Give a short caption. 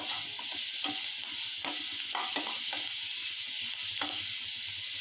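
Pirandai (veldt grape) stems sizzling as they fry in hot oil in a nonstick pan, with occasional light ticks and crackles. The stems are being fried until their green rawness goes.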